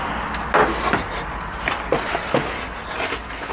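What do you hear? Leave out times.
Scattered light clicks and knocks of hands handling tools and multimeter probe leads at an air-conditioner outdoor unit's wiring terminals.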